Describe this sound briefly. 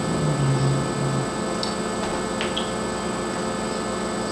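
Steady electrical hum and hiss from a webcam microphone, with a few faint ticks scattered through it.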